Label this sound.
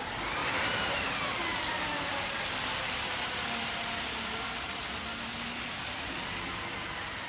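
fire engine siren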